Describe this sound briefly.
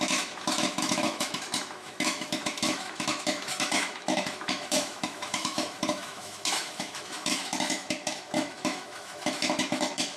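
Corn kernels popping in the heated kettle of an Air-Flo tabletop kettle popcorn machine.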